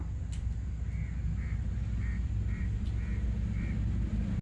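A bird calling in the background: a run of six short, evenly spaced calls, about two a second, starting about a second in, over a steady low rumble.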